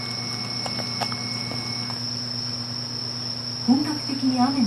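A steady, high-pitched thin tone throughout, with a couple of faint clicks about a second in and a person's voice briefly near the end.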